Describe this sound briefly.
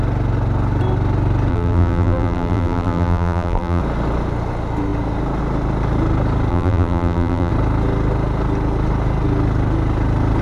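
Motorcycle engine running at a steady speed while being ridden over a gravel road, with road noise underneath.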